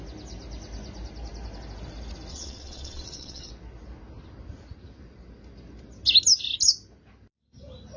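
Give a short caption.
Yellow-fronted canary (Mozambique canary) singing in about five bursts of high, fast trilling phrases.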